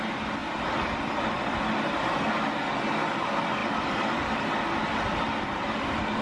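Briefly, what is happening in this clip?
SR S15 class 4-6-0 steam locomotive working a train away, heard from an open carriage window: a steady loud hiss and rumble of steam.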